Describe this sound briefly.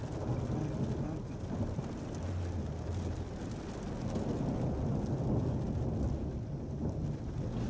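Storm heard from inside a car.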